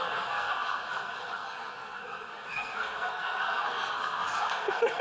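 Stand-up comedy audience laughing, a steady spread of laughter through the room. Near the end one person breaks into a quick run of short laughs.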